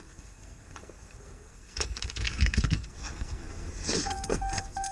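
Rustling and knocks of someone climbing into a car, then the car's warning chime beeping at one pitch in short, evenly spaced dings, about two and a half a second, starting about four seconds in.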